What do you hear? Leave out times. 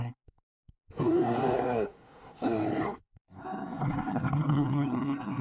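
Brown bear roaring over and over.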